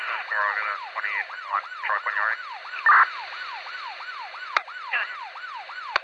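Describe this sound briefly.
Emergency-vehicle siren in a fast yelp.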